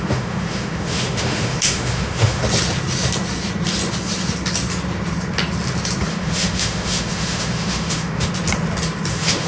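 Paper being handled: light rustling and small taps and clicks of a rolled paper tube and a taped paper model, over a steady low hum.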